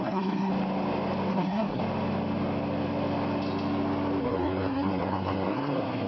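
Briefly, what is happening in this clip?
John Deere riding lawn tractor running steadily as it is driven across a lawn.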